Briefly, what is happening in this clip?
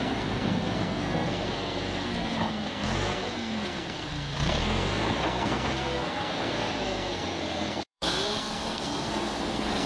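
Diesel engine of a heavy wheel loader running under load.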